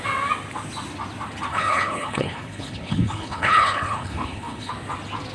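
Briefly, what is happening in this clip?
Chickens clucking in a series of short repeated calls, with a few low thumps of the phone being handled.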